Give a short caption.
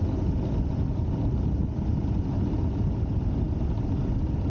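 Pipistrel Virus SW light aircraft's 80 hp Rotax 912 engine running at low power, mixed with wind and ground rumble as the plane rolls out on grass.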